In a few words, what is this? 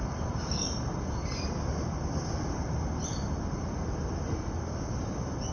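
chirp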